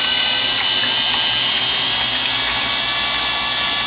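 Two DC power window motors with worm gearboxes running fast under PWM drive from an H-bridge motor controller: a steady whir with several high, whining tones.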